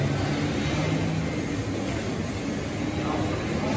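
Steady machinery drone of a food-processing hall, with its conveyor lines running: an even noise over a low hum.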